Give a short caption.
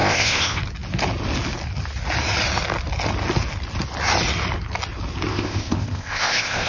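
Lumps of reformed gym chalk squeezed and crumbled by hand into loose chalk powder: irregular soft crunching and crumbling, ending with powder sifting through the fingers.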